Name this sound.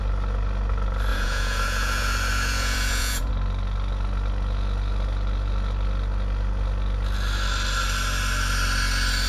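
bench grinder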